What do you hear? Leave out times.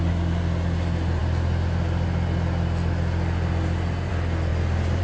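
Beiben 8x8 truck's diesel engine running steadily at the kerb, powering the truck-mounted crane while it lowers a load.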